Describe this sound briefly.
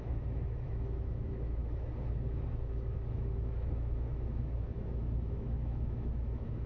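Diesel truck's engine and road noise heard inside the cab as it drives at highway speed: a steady, unchanging drone.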